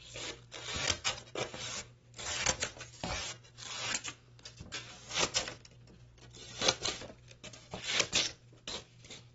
Sound effects > Objects / House appliances
Cutting paper with scissors. Recorded on Zoom H6 and Rode Audio Technica Shotgun Mic.